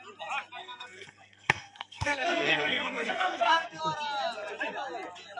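Volleyball being struck by hands and forearms, four sharp slaps: one at the start, two around one and a half seconds in, and one just before the end. Spectators talk and call out over and between the hits, busier from about one and a half seconds in.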